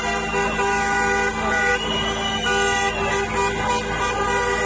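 Many car horns honking at once, several steady tones overlapping and held, as a line of cars drives slowly past; a higher tone rises and falls over them about two seconds in.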